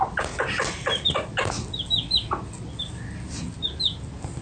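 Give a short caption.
Hens clucking in quick runs of low clucks, the food call that calls a chick to something to eat, while the chick peeps in short high cheeps throughout.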